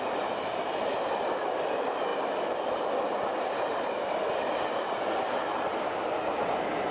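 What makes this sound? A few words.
steam train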